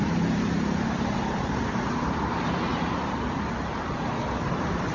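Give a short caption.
Steady street traffic on a wet road, with one vehicle passing close by.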